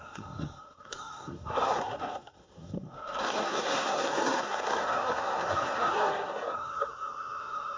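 Twin Kyosho Le Mans 360 ST electric motors of an RC model boat's outboard drive, running with a steady high whine, with water churning around the propeller. From about three seconds in it gets much louder and stays so until a brief cutout near the end.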